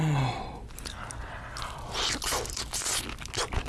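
Close-miked mouth sounds of eating raw seafood dipped in egg yolk: a short voiced hum just after the start, then wet chewing with bursts of sharp crunchy clicks in the second half.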